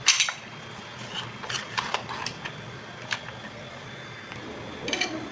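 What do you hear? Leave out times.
Metal cutlery and kitchen tongs clinking and clattering as they are handled and put away in a utensil holder and a plastic dish drainer.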